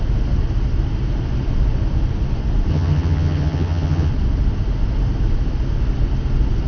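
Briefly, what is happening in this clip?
Steady low rumble of a vehicle driving at highway speed: tyre and engine noise heard from inside the cabin.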